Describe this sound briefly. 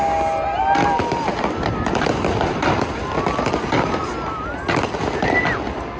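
Aerial fireworks going off in a rapid, continuous run of sharp bangs and crackles.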